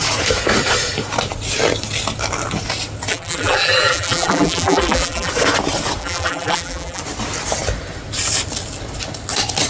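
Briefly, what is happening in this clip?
A Wellensteyn Schneezauber jacket's fabric being torn and cut apart: irregular rasping rips and snips, with a few sharp clicks.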